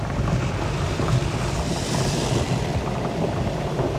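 Automatic car wash heard from inside the car's cabin: a steady low rumble with water and foam washing over the windshield and roof. A louder hiss swells briefly about two seconds in.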